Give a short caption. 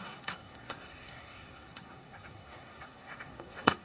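Dried mushrooms, black fungus and bean curd rustling as they are tipped into an aluminium pot of simmering braised duck.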